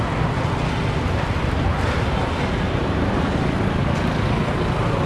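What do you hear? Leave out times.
Steady street traffic noise: a dense, even low rumble of engines.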